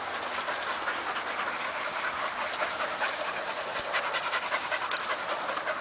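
A dog panting steadily.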